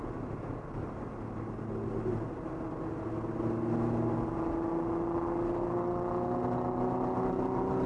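Nissan 300ZX (Z32) twin-turbo V6 engine heard from inside the cabin while driving, running steadily at first, then pulling with rising pitch and growing louder from about three seconds in before easing off near the end.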